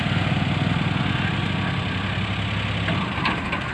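A small hatchback's engine idling steadily, the car standing still with the driver at the wheel, with one short knock about three and a half seconds in.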